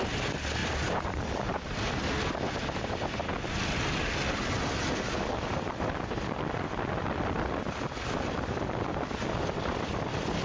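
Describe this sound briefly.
Wind rushing over the microphone at an open window of a moving Taiwan Railway ordinary train of 40TPK32200 blue coaches, mixed with the steady running noise of the train on the rails.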